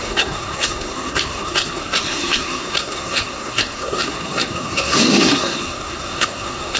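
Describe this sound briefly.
Steel hair scissors snipping through a lock of hair.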